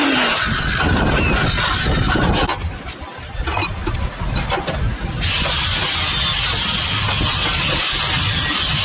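Abrasive cut-off saw grinding through a galvanized steel box-section tube for about three seconds, then stopping. A few light clicks of metal being handled follow, and a steady hiss fills the last half.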